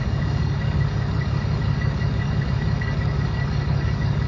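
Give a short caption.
Heavy diesel engines of a Caterpillar excavator and a dump truck running steadily as the excavator pushes the truck up a dirt slope, with short beeps repeating at intervals.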